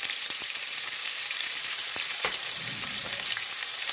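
Freshly added chopped onion sizzling in hot oil with tempered cumin and mustard seeds and curry leaves: a steady frying hiss with a few sharp pops.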